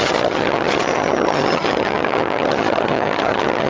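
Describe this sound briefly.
Fireworks and firecrackers going off all over a city at once: a dense, unbroken crackle of many overlapping bangs, with a few short whistles now and then.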